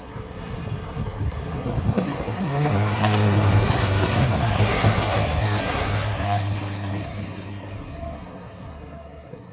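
JR Shikoku 2700 series diesel limited express passing close by: a steady engine drone and the rumble of wheels on rail swell to a peak about three and a half seconds in, then fade as the train pulls away.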